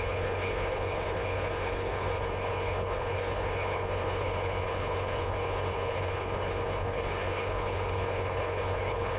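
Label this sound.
machine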